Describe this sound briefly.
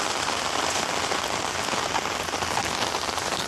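Rain falling on an open umbrella held just overhead: a steady hiss.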